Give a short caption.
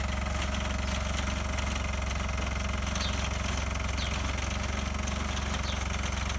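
Engine of a ТЗ-4К14 articulated mini tractor running steadily as it drives a rear rotary tiller through the soil.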